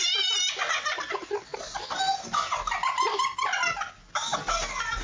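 A girl laughing hard in high, wavering squeals, breaking off briefly a little after four seconds.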